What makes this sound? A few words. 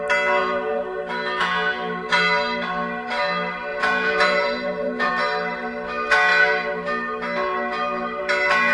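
church bells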